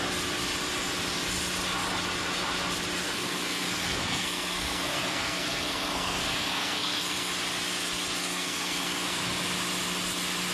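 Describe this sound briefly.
2.2 kW Stanley SXP-V22 electric pressure washer running, its motor and pump humming steadily under the loud hiss of the high-pressure jet blasting mud off a car's wheel and sill.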